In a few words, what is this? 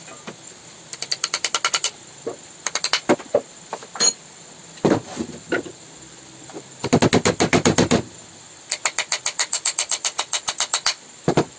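hammer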